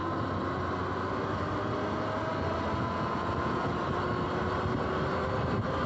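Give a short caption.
Sur-Ron X electric dirt bike's motor whining while riding.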